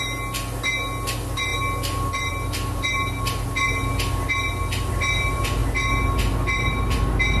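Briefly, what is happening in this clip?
Shoreline East push-pull commuter train rolling slowly into the station over a low, steady rumble, with a bell ringing in an even beat throughout.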